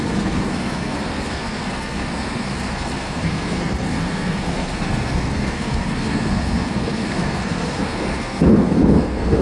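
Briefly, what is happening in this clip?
Steady rain falling through a thunderstorm.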